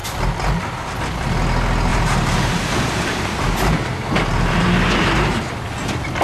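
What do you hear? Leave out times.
Heavy diesel earthmoving machinery running under load.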